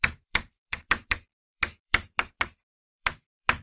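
Chalk tapping and clicking against a chalkboard while an equation is written: about a dozen short, sharp taps in an uneven rhythm.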